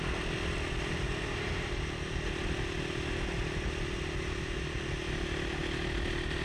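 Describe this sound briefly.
Motorcycle engine running steadily while riding at speed, heard from the bike itself.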